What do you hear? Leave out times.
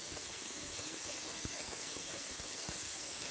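Aluminium pressure cooker on a gas stove letting off steam through its weighted valve. A faint hiss puffs in quick, growing pulses.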